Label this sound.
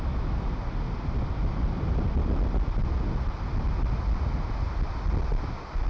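wind noise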